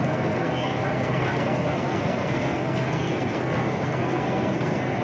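Cottonseed oil mill machinery running steadily, with belt conveyors carrying cottonseed cake: a constant low hum under a dense, even mechanical noise.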